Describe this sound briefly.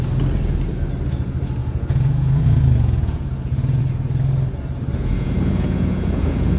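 A Chevrolet S10 Blazer's engine running at low revs as the truck crawls up a rutted dirt trail, with small rises in revs and scattered knocks and rattles from the body.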